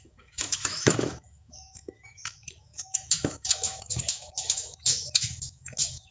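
Close-up eating sounds: someone chewing squid and rice with wet lip-smacks, a fast irregular run of short clicks and smacks.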